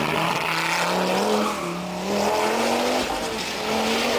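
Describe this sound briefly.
Historic rally car engine revving hard as the car approaches and passes, its pitch climbing and dropping with each gear change.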